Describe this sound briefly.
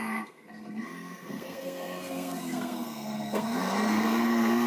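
JCB 3DX backhoe loader's diesel engine revving under hydraulic load as the front bucket works into sand. It comes in two long surges.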